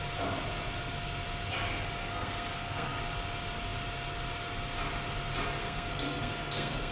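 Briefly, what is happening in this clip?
Simulated binaural auralisation of an industrial hall: steady factory machinery noise with a constant hum and tone, made reverberant by the hall.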